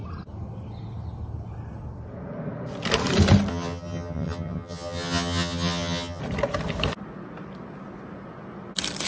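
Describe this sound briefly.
Kitchen tap water running into a stainless-steel sink over bagged frozen fish, with a few sharp knocks against the sink.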